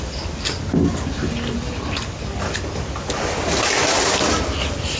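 Eating sounds of a man eating biryani: faint scattered clicks and small wet noises, with a louder wet, splashy rush about three and a half seconds in.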